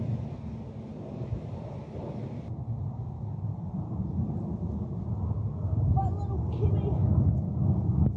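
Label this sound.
horse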